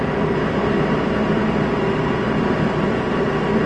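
Small metal lathe running steadily, its motor and spindle giving an even hum with a faint steady whine as it turns a fiberglass circuit-board disc.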